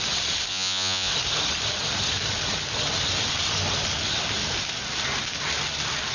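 Burning Ford F-150 pickup truck: the fire makes a steady low rumble and hiss with faint crackles. At the very end there is a sudden loud bang, a tire bursting in the heat.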